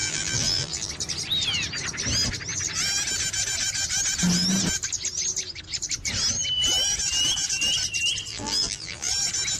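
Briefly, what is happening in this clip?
Bird-lure recording of many small songbirds chirping and calling at once in a dense, continuous chorus.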